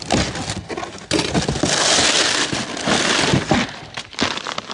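A cardboard shipping box being torn open and crumpled brown packing paper rustling as the wrapped item is pulled out. A few sharp cardboard snaps come first, then a long dense rustle.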